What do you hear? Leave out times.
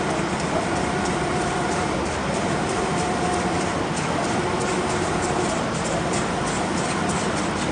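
Automatic spray-painting machine running: a steady hum of fans and air.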